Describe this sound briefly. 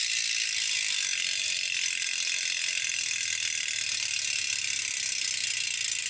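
The rear freehub of an Elite Stratos S3 carbon road wheel ratchets as the wheel spins. A few short bursts of pawl clicks come first.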